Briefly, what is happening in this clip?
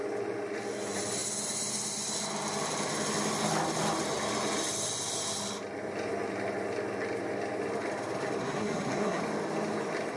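Wood lathe running with a steady motor hum while a hand-held turning tool cuts the tip of a small wooden spinning top.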